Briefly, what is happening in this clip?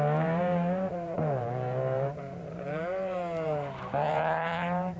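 Group N Vauxhall Astra GSi rally car's four-cylinder engine revving hard at speed, the note climbing and dropping again and again through gear changes.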